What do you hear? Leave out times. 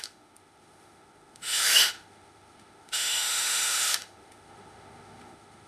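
Milwaukee M18 Fuel 2853-20 impact driver, converted to a 1/2-inch anvil, run with no load in five short trigger pulls. The motor whines at a different pitch from burst to burst, and the third pull is a brief blip rising in pitch.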